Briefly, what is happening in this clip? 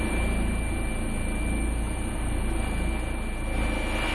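Helicopter turbine engine and rotor running steadily while hovering low, heard from inside the cabin with the door open: a constant high whine over a dense rush, with heavy wind rumble on the microphone.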